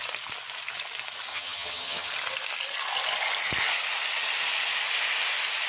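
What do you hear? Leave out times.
Whole tilapia frying in hot oil in a pan.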